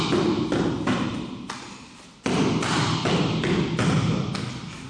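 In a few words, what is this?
focus mitts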